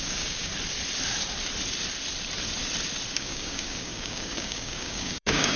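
Specialized Hardrock mountain bike rolling along a dirt road: a steady noise of tyres on the ground and wind rushing past. It cuts off abruptly near the end.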